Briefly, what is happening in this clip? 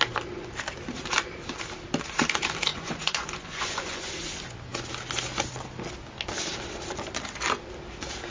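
Bank of England polymer banknotes being handled and sorted by hand, with a continual, uneven run of crisp crackles and snaps as the plastic notes are flicked and laid down.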